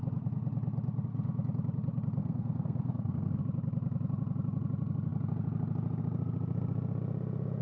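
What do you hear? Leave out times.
Motorcycle V-twin engine running steadily while riding.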